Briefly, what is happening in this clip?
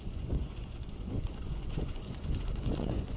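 Mountain bike riding fast down a rocky dirt trail, heard from the handlebars: a steady low rumble of tyres on the ground, with clatter and rattling from the bike over loose stones.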